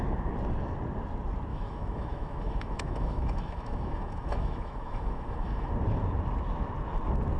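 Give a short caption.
Cars overtaking a moving bicycle on a paved road over a steady wind rumble on the microphone.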